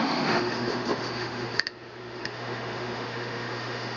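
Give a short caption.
Drill press running with a carbide ball end mill cutting dry into stainless steel sheet, a steady motor hum mixed with cutting noise.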